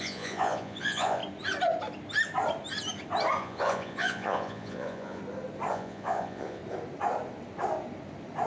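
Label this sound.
dog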